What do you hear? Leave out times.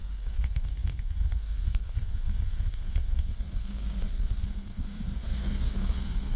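Racing kart's engine running, heard from the kart's own onboard camera as a low, rough rumble under a steady hiss of wind on the microphone.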